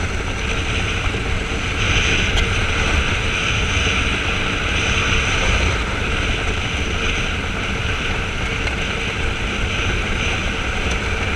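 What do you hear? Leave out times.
Iceboard runners gliding over clear lake ice, a steady scraping hiss, with wind buffeting the microphone.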